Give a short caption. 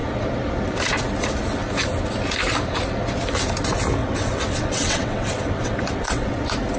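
Paper pages and tucked-in tags of a handmade junk journal being turned and handled.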